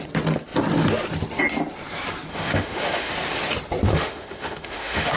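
Scissors slitting the packing tape on a cardboard box, then the box flaps pulled open: a series of cardboard scrapes, clicks and knocks with some paper rustling, and a dull thump about three and a half seconds in.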